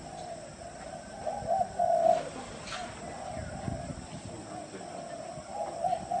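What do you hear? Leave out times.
Birds calling in the background.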